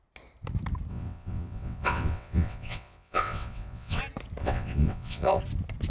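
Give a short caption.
Pickleball paddles popping against a plastic ball in a rally: several sharp hits.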